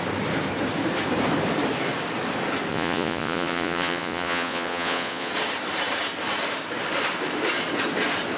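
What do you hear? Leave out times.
Double-stack intermodal container train passing at close range: the steady rumble of the well cars.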